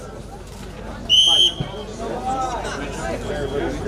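A referee's whistle: one short, steady, shrill blast about a second in, restarting the bout after a point was scored, over crowd chatter and voices.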